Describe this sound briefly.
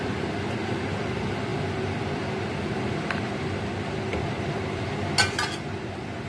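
A metal spatula stirring napa cabbage in a stainless steel pan, with about a dozen sharp clinks and scrapes of metal on metal at irregular intervals over a steady hum.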